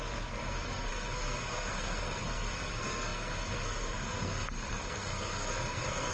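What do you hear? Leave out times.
A car driving along: a steady drone of engine hum and tyre noise on the road.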